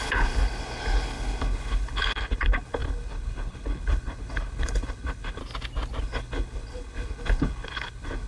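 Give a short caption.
Scattered clicks, taps and light scrapes of metal parts being handled: a screw being loosened and an angle grinder being slid sideways in the mount of a mower-blade sharpening jig, with the grinder switched off.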